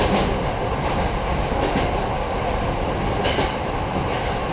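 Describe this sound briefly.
Nose Electric Railway 7200-series electric train running along the line: a steady rumble with wheels clicking over rail joints at irregular intervals, heard from inside the leading car.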